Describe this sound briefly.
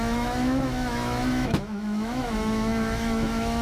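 Renault Clio Williams rally car's four-cylinder engine heard from inside the cabin, revving hard at stage pace, its note rising and falling as the car accelerates and slows. The note breaks off briefly several times at gear changes.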